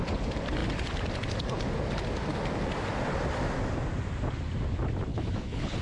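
Wind buffeting the microphone with a heavy low rumble, over the wash of surf running across the sand.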